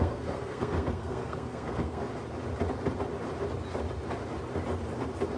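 LG 17 kg front-loading washing machine tumbling a wash: wet clothes and water sloshing and thudding in the turning drum over a low, steady hum.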